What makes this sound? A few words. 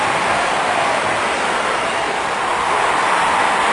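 crowd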